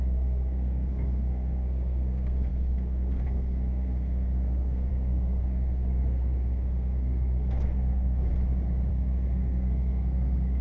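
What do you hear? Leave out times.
DAF CF 400 truck's diesel engine and tyre noise heard from inside the cab while driving, a steady low drone.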